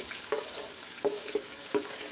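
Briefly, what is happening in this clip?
Sliced shallots sizzling in hot oil in an aluminium pan, just added and being stirred.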